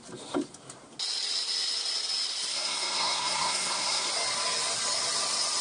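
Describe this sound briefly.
Marker pen scratching a line onto a square steel tube, with short scrapes and knocks as the tube is handled.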